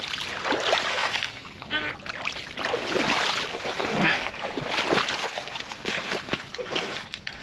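Water splashing and sloshing as a landing net holding a heavy carp is lifted out of shallow water, then scraping as the net is dragged over the muddy bank. The sounds come in irregular bursts and die down near the end.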